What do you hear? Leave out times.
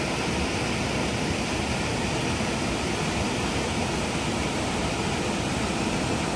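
Waterfall pouring into a rocky pool, a steady rushing of falling water.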